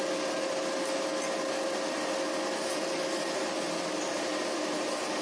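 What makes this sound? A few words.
welder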